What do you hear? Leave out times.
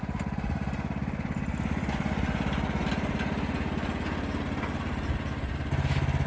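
Wood-Mizer LX55 band sawmill's 14 hp engine running steadily while the band blade cuts through a white pine log.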